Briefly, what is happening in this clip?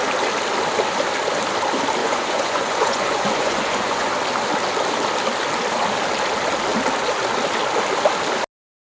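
River water pouring and rushing over rock ledges and between boulders in a low waterfall: a steady, even rush.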